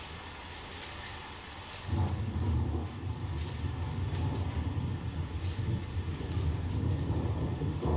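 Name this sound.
soundtrack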